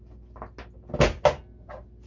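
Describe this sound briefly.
Corner-rounder punch on a Fiskars Boxmaker snapping through paper as the corners of an envelope blank are rounded: sharp clicks.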